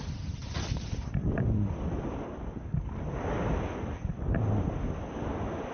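Wind buffeting the microphone of a camera carried by a skier on the descent, mixed with the hiss of skis sliding through snow. The rushing noise rises and falls in uneven swells.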